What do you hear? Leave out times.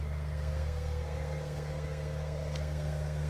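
Maserati Ghibli SQ4's twin-turbo V6 cold start.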